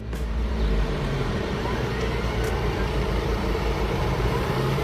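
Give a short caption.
Steady low rumble of a car idling, heard from inside the cabin while it waits at a level crossing.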